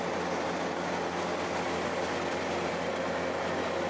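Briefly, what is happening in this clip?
A diesel-hauled rail milling train approaches.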